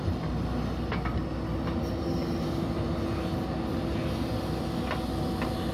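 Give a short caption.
JCB 3DX backhoe loader's diesel engine running steadily under load as the backhoe arm digs a trench, with occasional sharp knocks and clanks from the bucket working the soil and stones.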